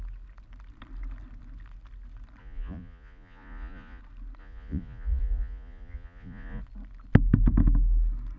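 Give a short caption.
Kayak paddling on a river: paddle strokes, water splashing and dripping against the hull, and irregular thumps on the boat.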